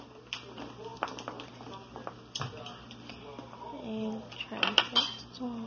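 Small plastic spoon scraping and tapping against an ice cream tub and a little bowl while scooping, a run of light, irregular clicks.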